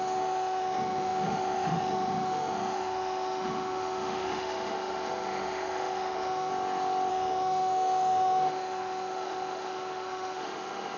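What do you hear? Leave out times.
A steady mechanical hum made of several held tones.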